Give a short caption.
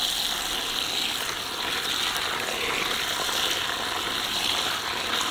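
Water from an outdoor tap running in a steady stream into a metal basin of fresh greens being washed by hand.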